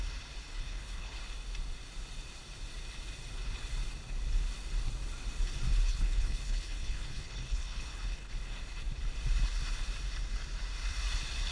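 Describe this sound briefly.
Wind buffeting the microphone as a low rumble, over the hiss of skis sliding and scraping on snow, which swells now and then.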